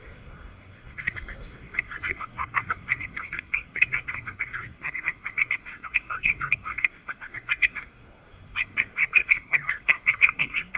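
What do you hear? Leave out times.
Young yellow-vented bulbul singing in three bouts of quick, chattering notes.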